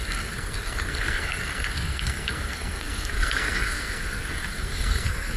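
Steady rush of foaming river rapids around a kayak's hull, with small splashes and drips from paddle strokes.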